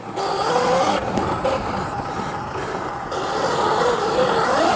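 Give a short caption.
Dirt bike riding along a dirt trail, its motor note rising and falling with speed over wind and tyre noise.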